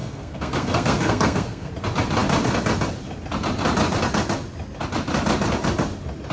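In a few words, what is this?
freight train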